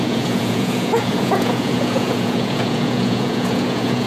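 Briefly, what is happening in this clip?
One-month-old miniature pinscher puppies squeaking while they play-fight.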